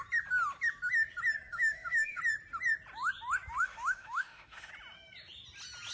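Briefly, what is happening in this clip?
Caged laughingthrushes (khướu) singing: loud, varied phrases of rapid repeated whistled notes and trills.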